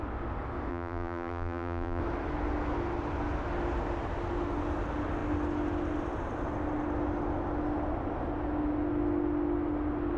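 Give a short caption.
Airbus Beluga A300-600ST's General Electric CF6-80C2 turbofans running with a steady rumble and a droning whine.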